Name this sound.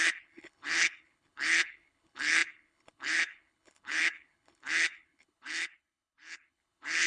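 duck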